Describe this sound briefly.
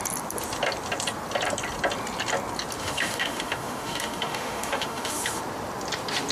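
Hot oil crackling in an electric deep fat fryer while battered cod fries: a steady run of small, irregular crackles and pops over a faint hiss.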